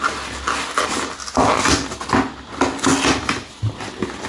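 Thin cardboard food box being pulled open and handled by hand: rustling and crackling of the card, with a string of sharp clicks and taps from about a second in.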